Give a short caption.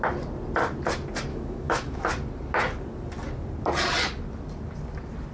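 Kitchen knife chopping celery finely on a cutting board.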